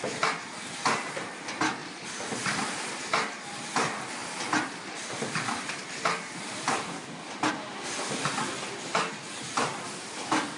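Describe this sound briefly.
Biscuit ice cream filling and sealing machine running.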